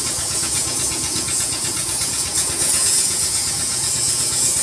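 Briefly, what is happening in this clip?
High-pressure water jet spraying under a truck: a steady loud hiss over the low hum of the pressure washer's pump motor.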